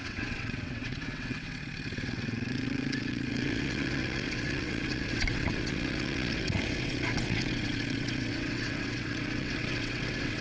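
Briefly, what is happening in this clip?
ATV engine running while under way, its revs rising and falling as the rider works the throttle.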